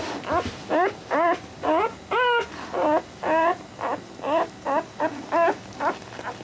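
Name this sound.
puppy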